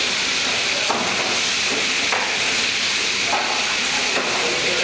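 Water running from hoses and taps onto stainless-steel fish-filleting tables, a steady hiss, with a few faint knocks from handling at the tables.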